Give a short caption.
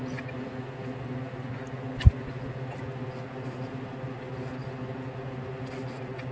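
A steady low electrical hum.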